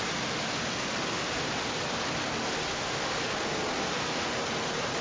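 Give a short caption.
Jet airliner's engines droning steadily with a thin whine as it climbs away after takeoff.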